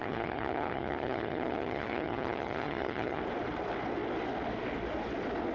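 Two military helicopters, a Mil Mi-17-family transport and a Mil Mi-24 attack helicopter, flying past with a loud, steady rush of turbine and rotor noise.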